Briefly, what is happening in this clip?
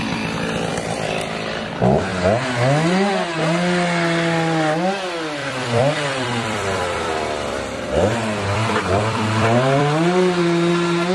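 Two-stroke chainsaw revving up and down in repeated long pulls.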